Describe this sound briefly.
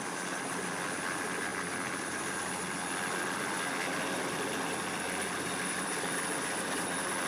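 Helicopter hovering low during a rooftop air-conditioner lift, its rotor and engine running steadily with a constant high whine.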